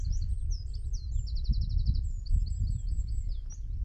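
Several songbirds singing in overlapping phrases, with a fast run of repeated high notes about halfway through, over a low, gusting rumble of wind noise.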